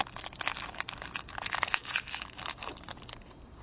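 Pink metallic foil wrapper crinkling as hands unwrap it, a dense run of crisp, irregular rustles and crackles.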